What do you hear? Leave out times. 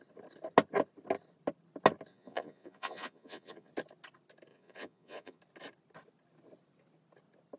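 Hand-assembly noises: a screwdriver and small metal and plastic parts clicking, tapping and scraping in scattered bursts as a metal servo bracket is screwed onto a 3D-printed mount.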